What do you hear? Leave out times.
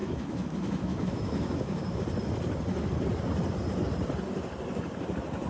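Narrow-gauge steam train running along the line, a steady, continuous noise of the train moving over the track.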